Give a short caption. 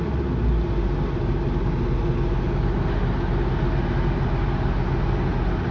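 Steady mechanical hum and noise.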